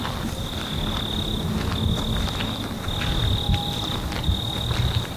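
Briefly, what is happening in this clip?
Crickets trilling at a steady high pitch in long pulses, with scattered footsteps and thumps on dirt and grass.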